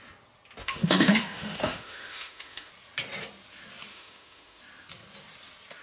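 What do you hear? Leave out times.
Pork-loin butterfly steaks sizzling and crackling on the grate of a charcoal kettle grill directly over the embers.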